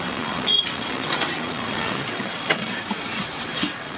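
Steady street traffic noise with a few short vehicle horn toots, and several sharp clinks of a ladle against a steel pot.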